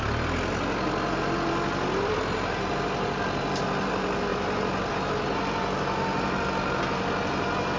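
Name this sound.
tractor engine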